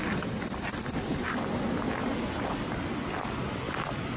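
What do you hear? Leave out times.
Footsteps on gravel, a scatter of light irregular crunches and clicks, over a steady low rumble.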